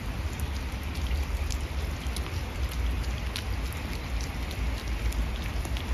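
Rain falling on wet paving stones: a steady patter with scattered sharper drop ticks, over a low rumble.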